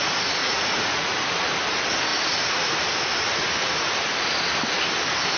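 Steady rushing ambient noise of the forest, with a faint high-pitched buzz that fades in and out. There are a couple of soft footfalls on the forest floor.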